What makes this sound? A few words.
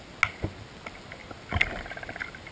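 knocks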